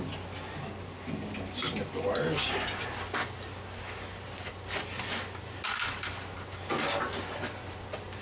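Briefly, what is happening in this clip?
Sheet-metal furnace cabinet and parts clanking and rattling as they are worked on by hand.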